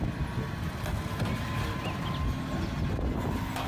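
Large forklift's engine running as it moves a load of lumber packs, with several sharp knocks and clunks.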